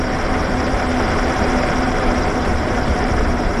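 Wind and road noise from riding a Lyric Graffiti electric bike: a steady rumble of air and tyres on asphalt, with a faint steady hum underneath.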